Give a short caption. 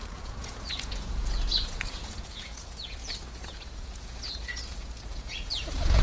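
House sparrows bathing in a bird bath: splashing and wing flutters with scattered short chirps, and a few loud thumps.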